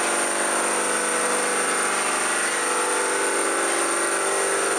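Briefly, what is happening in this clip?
A machine running steadily: an even hum with a constant high-pitched whine over it.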